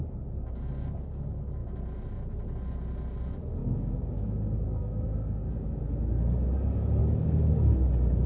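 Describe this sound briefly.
Volvo 8700LE B7RLE city bus with its six-cylinder diesel running steadily.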